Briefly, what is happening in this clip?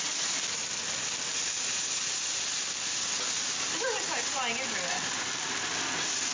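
Beaten egg with soy sauce sizzling and frying in a smoking-hot wok as it scrambles: a steady, even hiss.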